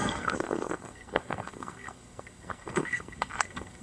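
A sip from a coffee mug, then a person chewing a mouthful of beignet, with scattered small mouth clicks.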